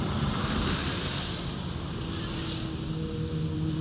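Road traffic on a wet road: an intercity coach driving past with a steady engine drone, mixed with the hiss of tyres and the engines of passing motorbikes.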